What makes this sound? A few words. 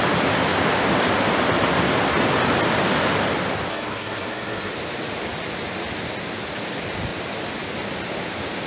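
waterfall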